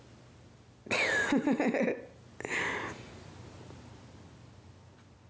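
A woman coughs twice, first a longer cough about half a second in, then a shorter one soon after.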